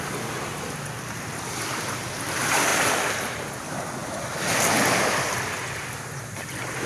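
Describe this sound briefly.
Small waves breaking and washing up a pebble beach.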